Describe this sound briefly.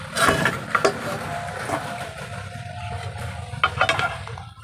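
A cat crunching dry kibble.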